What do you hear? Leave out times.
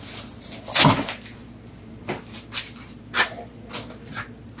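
Old burlap and padding being torn and pulled off a stock 1951 Chevy truck seat's rusty steel spring frame: irregular ripping, rustling and scraping.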